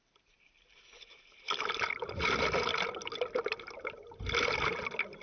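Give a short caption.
Scuba regulator exhaust bubbles heard underwater.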